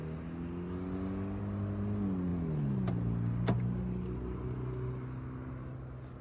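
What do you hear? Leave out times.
A motor vehicle passing by.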